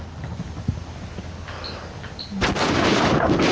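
Baby activity jumper clattering and rattling as the baby starts bouncing in it: a sudden dense run of plastic knocks and rattles begins about two and a half seconds in and keeps going.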